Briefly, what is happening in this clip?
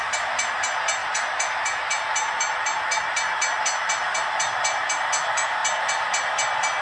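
Model train of diesel cab-unit locomotives pulling boxcars running along the layout track: a steady whirring rumble of motors and wheels on rail.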